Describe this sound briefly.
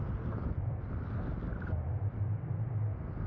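Wind buffeting the camera microphone over a steady low rumble and hiss of electric unicycle tyres rolling on wet asphalt.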